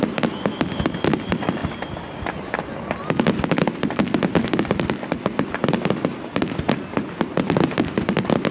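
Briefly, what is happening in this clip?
Fireworks display.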